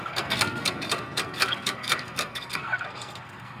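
Hand pitcher pumps being worked quickly to push water down a duck-race pipe, a rapid clicking clatter of about five strokes a second that dies away about three seconds in.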